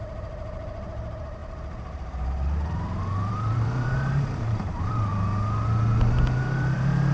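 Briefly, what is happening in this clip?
Kawasaki Ninja 250 motorcycle engine winding down as the bike slows to a stop.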